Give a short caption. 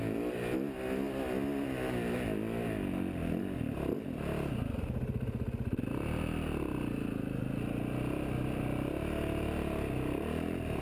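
Enduro dirt bike engine revving up and down continuously under the rider as it is ridden hard along a rough forest trail, with a few sharp knocks and clatters from the bike over the bumps.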